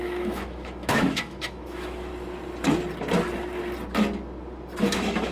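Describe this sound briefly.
Skid-steer-mounted Blue Diamond hydraulic post driver hammering a wooden post, heard from inside the cab.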